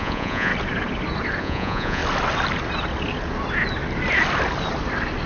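Outdoor ambience by open water: a steady soft rush of wind and water that swells gently a few times, with small bird chirps now and then.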